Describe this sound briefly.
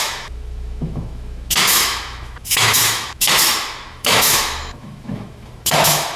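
Pneumatic brad nailer firing nails into MDF panels.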